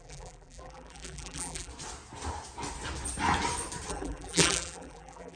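Several dogs playing and wrestling, whining excitedly, with a short sharp bark just before the end.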